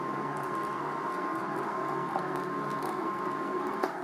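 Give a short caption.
Wire balloon whisk stirring a liquid egg-yolk and raspberry-purée mixture in a glass bowl: a steady wet swishing with light ticks of the wires against the glass, over a faint steady hum.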